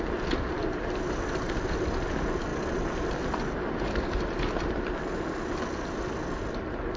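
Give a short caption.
Steady rolling noise of a Tern HSD bicycle ridden along a paved path, tyre rumble mixed with wind on the microphone.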